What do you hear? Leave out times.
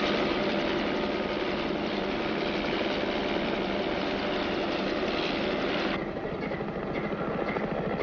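Steady helicopter engine and rotor noise.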